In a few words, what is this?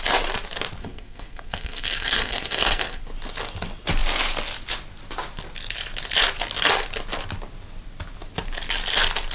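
card pack wrapper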